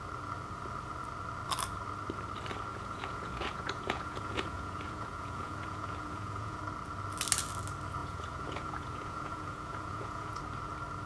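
A person biting and chewing a cluster of chocolate-and-caramel-coated Snickers popcorn: a crunch about one and a half seconds in, a few small crackles, and a louder crunch a little past halfway, over a steady faint hum.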